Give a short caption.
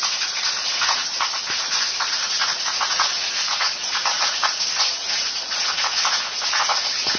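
Steady rain falling on broad leaves: a continuous hiss made of countless tiny drop impacts, unchanging in strength.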